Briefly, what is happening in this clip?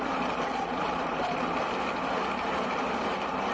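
The six-cylinder engine of a speedway sedan running hard under racing load, heard from inside the cockpit. Its pitch rises and eases as the car is driven around the dirt oval.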